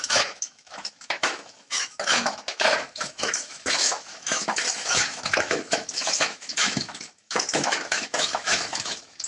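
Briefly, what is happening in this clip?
Glued-on expanded polystyrene insulation, cut into strips together with its reinforcing mesh and filler coat, being levered off a wall with the blade of an old hand saw. It makes continuous irregular scraping, crunching and cracking as the foam and plaster tear away, with a few brief pauses.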